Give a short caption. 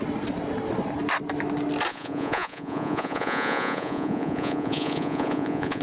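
Handheld cordless power tool run against wood wall framing in repeated bursts: a steady motor hum with fast rattling strokes, stopping and restarting several times.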